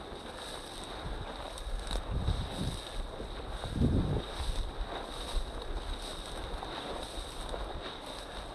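Wind rumbling on the microphone, with the swish of dry weed stalks brushing against a walker's legs, louder in a few passes.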